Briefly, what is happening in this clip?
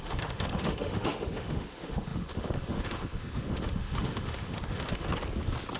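Wind buffeting the microphone over the rumble and rattle of a loaded touring bicycle rolling down a bumpy grass track, with frequent clicks and knocks from the frame and luggage.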